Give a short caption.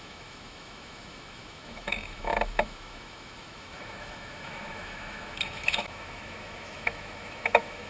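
Fishing tackle being handled in a kayak.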